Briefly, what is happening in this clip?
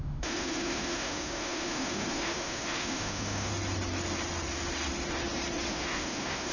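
Airbrush spraying paint onto a plastic scale-model car body.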